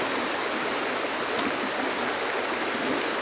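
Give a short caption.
River water flowing: a steady, even rush with no breaks.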